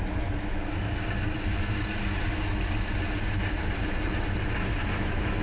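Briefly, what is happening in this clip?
Low, steady rumble of a heavy vehicle, growing slowly louder.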